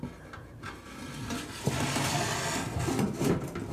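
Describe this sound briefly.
A crown-molding trim cap being worked down over the top of a stainless steel range-hood chimney.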